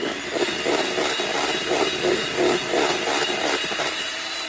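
Electric hand mixer switched on, its motor whining steadily as the beaters churn through pound cake batter in a mixing bowl. It is switched off near the end, the whine falling away as it winds down.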